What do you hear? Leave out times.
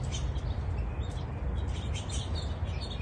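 Small songbirds chirping rapidly and continuously, many short calls overlapping, over a steady low background rumble.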